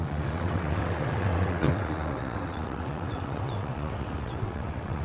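A vehicle engine running steadily at a low pitch under open-air background noise, with a brief click about one and a half seconds in.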